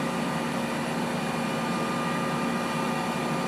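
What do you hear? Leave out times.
Aerial ladder truck's engine and hydraulics running steadily as the aerial ladder is lowered and retracted: an even drone with a constant whine.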